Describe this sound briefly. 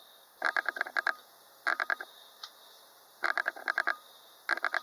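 Computer mouse scroll wheel rolled in short flicks.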